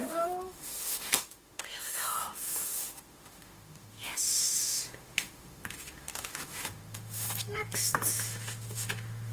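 Cardstock being handled on a tabletop: sheets and strips sliding, rubbing and being pressed down, with irregular rustles, a longer scraping hiss about halfway through, and a run of small taps and clicks near the end.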